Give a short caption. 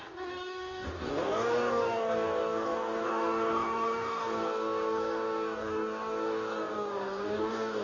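Drag-racing car engines revving, their pitch climbing.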